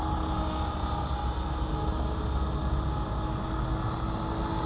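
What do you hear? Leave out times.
Align T-REX 500 electric RC helicopter in flight: a steady rotor drone with a high motor whine.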